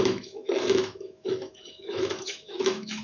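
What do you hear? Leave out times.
Close-up crunching and chewing of sugar-crusted jelly candy balls: many sharp crackling crunches as the crystal crust breaks.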